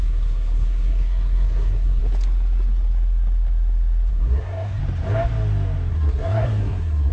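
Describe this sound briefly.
2015 Subaru WRX's turbocharged flat-four idling steadily through its exhaust.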